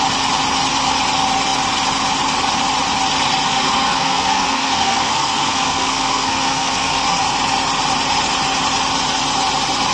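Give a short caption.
Multi-blade rip saw (gang saw) running steadily and ripping boards fed through its roller feed: a loud, even machine noise with a steady hum and whine that does not change.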